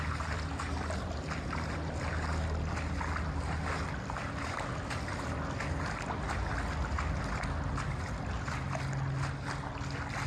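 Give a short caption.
Steady low rumble and hiss inside a concrete tunnel, with a faint hum that comes and goes and many small ticks and scuffs throughout.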